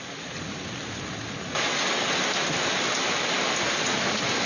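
Steady hiss like rain, with faint scattered ticks, that starts abruptly about two seconds in over a fainter background hiss.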